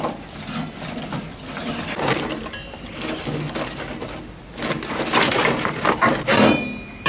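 Dry kindling twigs and stalks rustling and crackling as they are pushed by hand into a wood-burning stove's firebox. Near the end, two sharp metal clanks with a brief ring as the stove's metal lid rings are dropped back into place.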